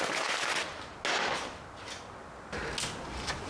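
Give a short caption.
A crinkly covering sheet peeled back and pulled off a dresser top coated with paint stripper, giving irregular tearing, crumpling rustles.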